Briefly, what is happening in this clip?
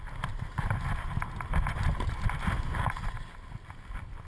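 Skis scraping and hissing over packed snow on a downhill run, with frequent sharp clicks and knocks and swells of low rumble.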